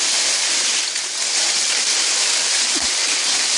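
Leaves rustling steadily as a tree branch is shaken, with one sharp knock about two and a half seconds in.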